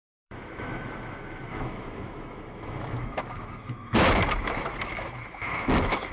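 Steady tyre and road noise of a car on a wet highway, picked up by its dashcam, broken by two loud crashing impacts about four and six seconds in.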